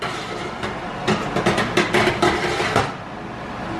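Metal oven rack clattering as it is pulled out and moved to a lower shelf: a run of sharp metallic clicks and knocks over about two seconds, then it goes quiet.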